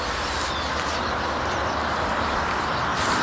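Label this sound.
traffic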